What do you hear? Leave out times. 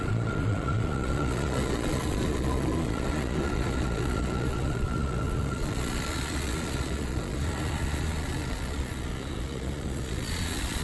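New York City subway train moving through the station.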